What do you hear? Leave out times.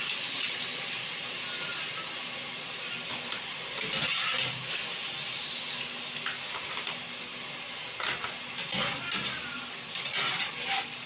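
Potato fries sizzling in hot cooking oil with a steady hiss.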